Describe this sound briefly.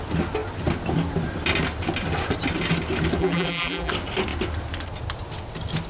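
Irregular light knocks, clacks and rustles of split firewood being handled, over a steady low hum.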